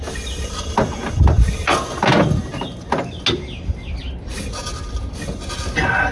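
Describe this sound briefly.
Hydraulic valve lifters and tools being handled in the lifter valley of a V8 engine block.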